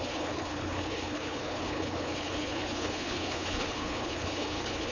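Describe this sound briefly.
A steady low hum with a constant hiss over it, unchanging.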